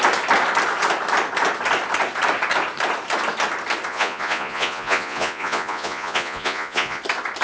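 Audience applauding: a roomful of people clapping, densely at first and easing a little toward the end.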